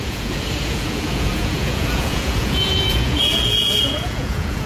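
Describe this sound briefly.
Street traffic outdoors.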